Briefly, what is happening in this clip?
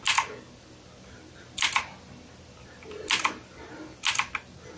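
Redragon K580 VATA mechanical keyboard being typed on: a fast run of keystrokes.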